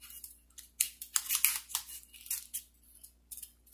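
Paper strips rustling and scratching as they are handled and slid into place between an AR rifle's upper and lower receivers: a string of short, scratchy rustles starting about a second in.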